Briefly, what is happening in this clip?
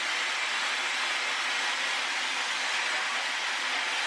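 Dyson Supersonic hair dryer running on low heat, a steady even rush of air blown through hair over a round brush.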